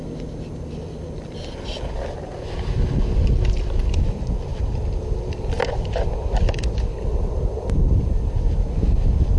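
Low rumbling noise on a GoPro's microphone as the camera is handled and moved in the wind. It grows much louder about two and a half seconds in, with one sharp click about five and a half seconds in.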